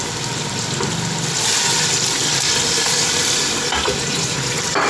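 Turnips and meat sizzling in a hot aluminium pressure cooker. About one and a half seconds in, water goes in and the sizzle rises to a louder hiss as it hits the hot pot. A wooden spoon then stirs, knocking against the pot a few times, loudest near the end.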